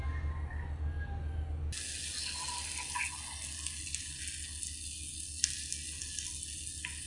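The last note of a marimba tune dies away, then about one and a half seconds in faint sizzling starts as a shredded cabbage, carrot and egg mixture meets melted butter in a frying pan, with small scattered pops.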